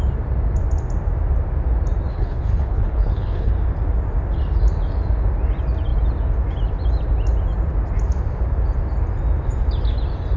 Safe in this enclave, the weight and wash of movement presses in. Resting above this mass, the passing clatter of a wheelbarrow, the chatter of magpies and the encircling rustle of wildlife growing familiar with my presence.